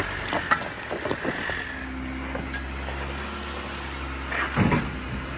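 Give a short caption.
Off-road vehicle's engine running at low speed, a steady low drone.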